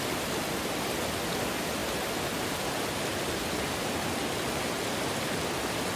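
Steady rush of a fast-flowing mountain stream.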